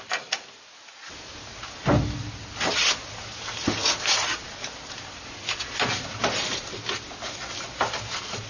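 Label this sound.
power drill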